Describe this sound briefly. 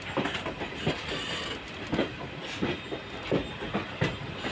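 Passenger train coaches running at speed.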